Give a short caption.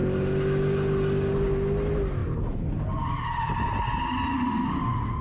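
Ford Mustang's 4.6-litre three-valve V8 revving high.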